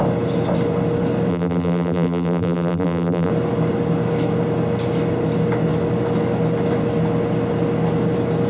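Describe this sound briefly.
Steady indoor machine hum, like an appliance or fan running, with a constant pitched tone over a lower hum, and a few faint light clicks and taps now and then.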